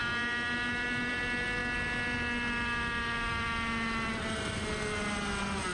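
Kreidler Van Veen 50cc racing motorcycle's two-stroke single-cylinder engine running at high revs under way. The pitch sags gradually through the middle and drops lower about four and a half seconds in as the revs come down.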